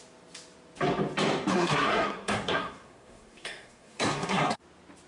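Sandwiches being loaded into a microwave: scraping and knocking of bread and a wooden board against the microwave, then a louder clunk of the microwave door being shut near the end.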